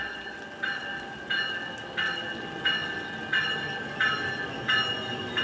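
NJ Transit passenger train pulling into the station with its locomotive bell ringing steadily, about one and a half strikes a second, growing louder as the train draws near, over the rumble of the train running in.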